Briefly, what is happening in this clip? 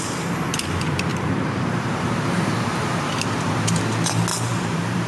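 A few light clicks and taps of a PVC skirting board being handled and pressed against the wall base, over a steady low rumbling hum.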